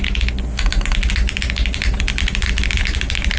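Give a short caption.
Steady typing on a jris65 65% mechanical keyboard fitted with Gateron Ink Black linear switches and Poron plate foam: a dense, continuous run of keystroke clacks.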